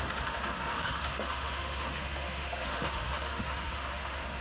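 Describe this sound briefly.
Heavy diesel earthmoving machinery running with a steady deep rumble.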